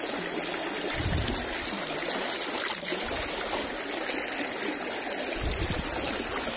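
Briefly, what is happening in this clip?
River water running and trickling over rocks, a steady rush with a few sharp clicks scattered through it.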